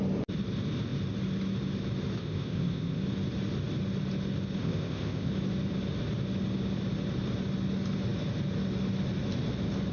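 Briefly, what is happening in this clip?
Inside the cabin of an Embraer E190 taxiing, its GE CF34 turbofan engines at idle: a steady hum with a wavering low drone and a thin high whine.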